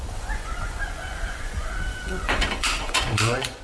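A rooster crowing faintly over morning ambience, followed in the second half by a run of sharp clinks and clatter.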